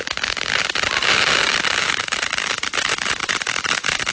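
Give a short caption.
Ground-fountain fireworks spraying sparks: a loud, continuous hiss shot through with crackling.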